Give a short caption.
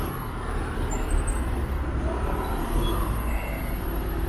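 City street traffic: a steady low rumble of passing motor vehicles, without any distinct single event standing out.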